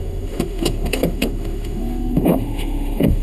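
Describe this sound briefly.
A BMW driving, heard from inside the cabin: the engine note rises and falls several times as the car accelerates and changes gear, over a steady low road rumble. Frequent short clicks and rattles run through it.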